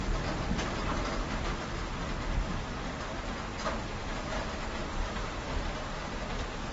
Sound effects > Natural elements and explosions
Lightning strike HQ
The sound of a lightning strike recorded in the city. The Tascam Portacapture X8 recorder was used.
thunderclap, lightning, thunderstorm, nature, weather, explosion, rain, thunder, sparks, storm, electricity, strike, impact, thunder-storm, field-recording